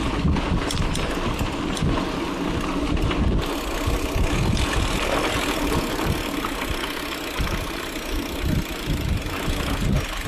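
Bicycle rolling along a dirt forest trail: steady tyre rumble with irregular knocks and rattles as it goes over bumps.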